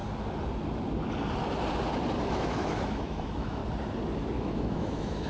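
Sea surf washing in, swelling louder about one and a half seconds in, with wind buffeting the microphone.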